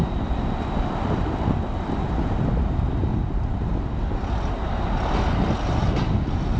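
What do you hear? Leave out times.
Steady low rumble of heavy diesel machinery.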